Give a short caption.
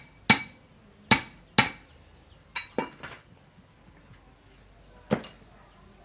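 Sharp metal-on-metal knocks with a short ringing tail as a steel rod and a motorcycle front-fork tube are struck together by hand.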